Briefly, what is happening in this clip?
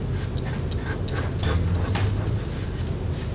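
Graphite pencil scratching across watercolor paper in many short, repeated strokes, pressed dark to outline a drawing, over a faint low steady hum.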